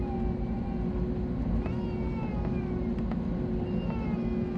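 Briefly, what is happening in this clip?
Cabin sound of an Airbus A320-family airliner rolling out on the runway after touchdown: a steady engine drone and heavy rumble.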